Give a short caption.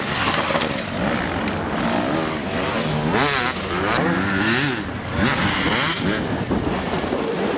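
Enduro dirt-bike engines revving and accelerating over rough trail, their pitch rising and falling with the throttle as one bike after another passes.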